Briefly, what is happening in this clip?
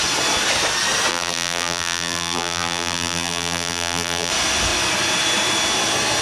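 Wet/dry shop vacuum switched on and running steadily with a motor whine, its hose sucking leftover water and dirt from the bottom of a hot tub.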